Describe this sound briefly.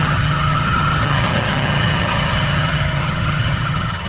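Small outboard motor on a micro skiff running under way, with a steady rumble and water and wind wash.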